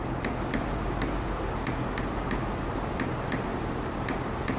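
Light, unevenly spaced ticks of a pen tip tapping and dragging on the glass of an interactive board while words are handwritten, two or three a second, over a faint steady low hum.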